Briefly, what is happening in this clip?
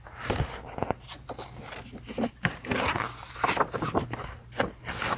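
A book's paper page being lifted and turned by hand: irregular rustling and crackling of paper.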